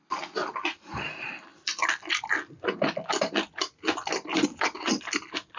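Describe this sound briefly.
Close-miked chewing of a mouthful of food.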